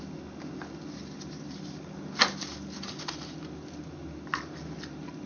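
Potting soil being scooped with a metal spoon into a small plastic cup: a few light clicks and rustles of spoon and plastic, the sharpest about two seconds in.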